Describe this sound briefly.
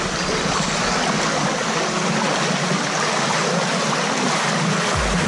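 Rushing stream water, a steady hiss.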